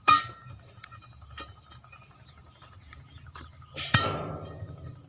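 Hand tamper, a steel pole with a square foot, pounding a bed of broken brick and gravel: two hard strikes about four seconds apart, each with a short metallic ring, and a lighter knock between them. A brief rattle of loose stones follows the second strike.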